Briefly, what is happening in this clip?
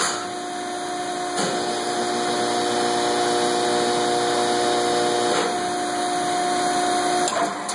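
Lakeside Stanpac inserter machine running, its roller chain drive moving over the sprockets with a steady mechanical hum and whine.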